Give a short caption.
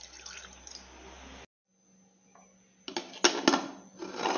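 Water poured into an aluminium pressure cooker, splashing over a cloth-wrapped jar, in two stretches. After a short pause come loud metal clanks and knocks as the lid is fitted onto the cooker.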